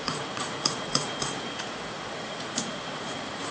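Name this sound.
mouse click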